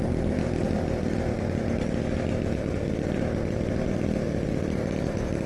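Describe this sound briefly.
Snowblower's small engine running under load as it tows a log splitter, growing fainter as it moves away.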